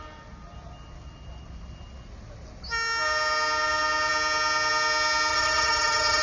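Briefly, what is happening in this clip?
Multi-tone horn of twin ALCo diesel locomotives sounding two long blasts.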